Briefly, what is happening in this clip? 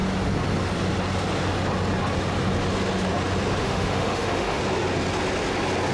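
Shacman dump truck's diesel engine running steadily with the bed tipped up.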